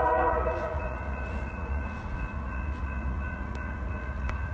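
Distant freight locomotive's air horn sounding a chord in one blast that fades out about a second in, leaving a steady low rumble.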